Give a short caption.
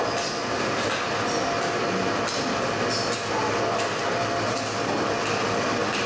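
Band saw cutting a frozen tuna.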